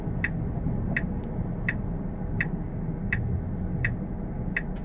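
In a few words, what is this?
turn signal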